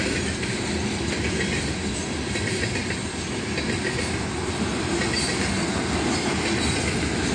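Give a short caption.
Freight cars of a Union Pacific manifest train rolling past: a steady, loud rumble of steel wheels on the rails, with scattered clicks and clacks as the wheels run over the track.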